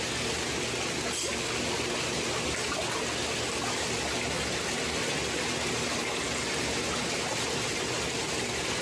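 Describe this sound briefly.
Steady rush of water pouring and circulating through the hatchery tanks from the pump return pipes, over a faint steady hum of the electric pump motors.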